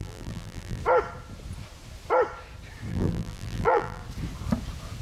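Newfoundland dogs play-fighting, one giving three short, sharp barks a second or more apart. A low rough rumble comes just before the third bark.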